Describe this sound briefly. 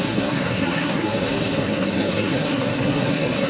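Scattered clicks and knocks of hand work on the motorcycle.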